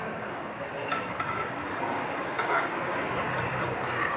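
Metal spoons and forks clinking and scraping against ceramic bowls and plates during eating, with a couple of sharper clinks about a second in and just past halfway, over a steady background hiss.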